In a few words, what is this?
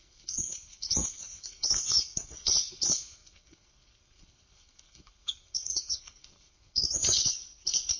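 coati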